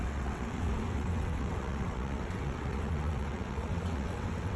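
Steady road traffic from cars passing on a busy multi-lane street below: a constant low hum of engines and tyres.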